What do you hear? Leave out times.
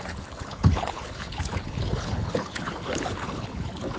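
Kayak being paddled along calm water: irregular splashing from the paddle strokes and water lapping at the plastic hull.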